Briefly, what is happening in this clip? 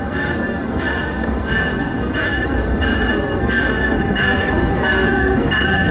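A train running on the rails and growing louder.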